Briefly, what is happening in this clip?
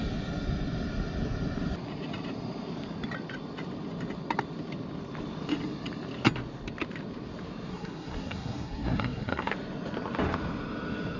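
Camp coffee being made with a stainless stovetop percolator on a propane camp stove: scattered clinks and rattles of the metal pot, basket and lid as grounds go in, over a steady rushing noise.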